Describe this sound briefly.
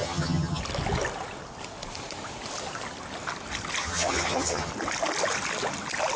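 Irregular water splashing and sloshing of a hooked lenok being drawn in and landed in a river, over the hiss of running water.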